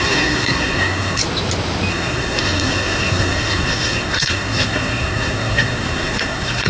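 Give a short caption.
Small plastic and metal parts of a Technics SL-1900 tonearm assembly being handled during reassembly: scattered light clicks and taps.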